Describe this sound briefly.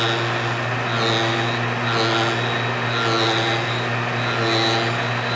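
The fly cutter on a rose engine ornamental lathe is running and cutting flutes into ash wood.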